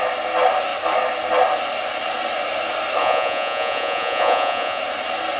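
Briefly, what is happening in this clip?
MTH RailKing 2-8-0 Consolidation O-gauge model steam locomotive's Proto-Sound 2.0 system playing its standing sounds through the engine's small speaker.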